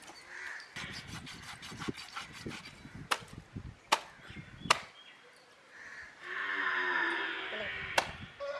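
Sharp knocks and cracks of a knife and a fixed curved cutting blade working through a large manta ray's body, in two groups about a second apart. Crows caw in the background, longest in the middle.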